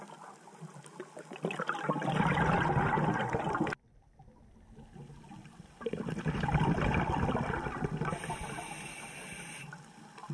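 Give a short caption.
A scuba diver breathing through a regulator, heard underwater.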